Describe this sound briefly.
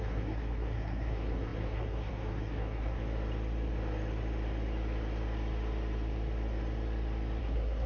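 John Deere 1025R compact tractor's three-cylinder diesel engine running steadily at an even speed, with slight shifts in pitch a few times.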